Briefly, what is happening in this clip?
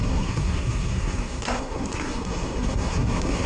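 Wind buffeting the microphone of a Cotic Flare mountain bike descending fast on a gravel trail, over the rumble of the tyres.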